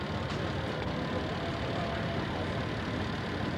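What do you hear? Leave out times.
Farm tractor engine running hard under heavy load, pulling a weight-transfer sled down a pulling track.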